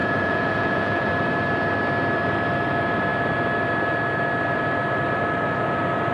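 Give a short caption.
Cabin noise inside an Aérospatiale AS350B Squirrel helicopter in flight: the Turbomeca Arriel turboshaft and rotor give a steady, loud rush with several constant high whining tones on top.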